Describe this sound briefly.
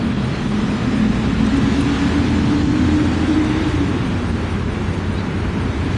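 A passing motor vehicle.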